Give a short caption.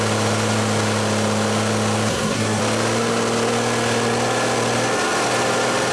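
Monster mud truck's engine held at steady high revs while bogging through deep mud.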